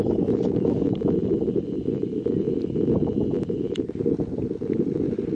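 Wind blowing over the microphone: a loud, steady low noise with no pauses. A faint thin high tone sounds through the first half, with scattered faint ticks.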